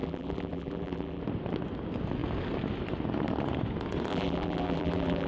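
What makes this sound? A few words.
fireworks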